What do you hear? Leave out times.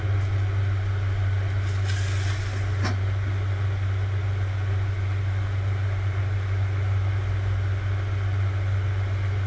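Toast slices handled on the wire rack of a gas range's grill drawer with light clicks.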